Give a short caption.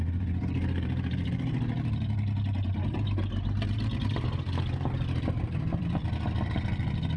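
Demolition derby van's engine heard from inside its gutted cabin, running loud throughout and revving up and down as it drives around the arena.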